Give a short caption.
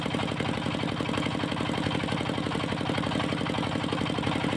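Diesel engine driving a large circular saw blade, running steadily.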